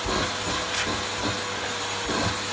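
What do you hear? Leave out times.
Vacuum cleaner running steadily with a constant motor whine, its hose nozzle being drawn over a French bulldog's coat.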